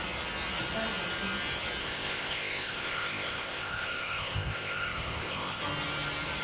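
Electric hair clippers buzzing steadily as they shave hair off a scalp.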